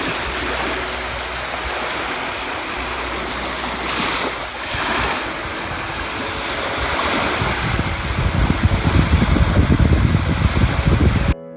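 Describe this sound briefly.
Small sea waves lapping at the shoreline.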